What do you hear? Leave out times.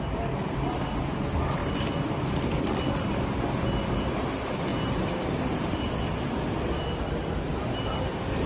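Steady traffic and vehicle noise at an airport kerbside.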